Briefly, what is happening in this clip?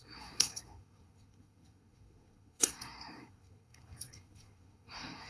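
Scissors snipping through a foam sponge.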